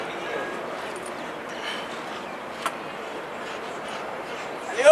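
Steady outdoor background noise, then one short, loud, high-pitched dog bark near the end.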